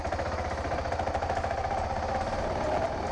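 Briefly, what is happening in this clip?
BMW 650GS motorcycle engine running steadily while the bike rides along a gravel road, with a fast, even pulsing.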